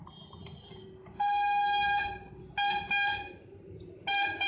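A vehicle horn honking: one long blast, then two pairs of short toots.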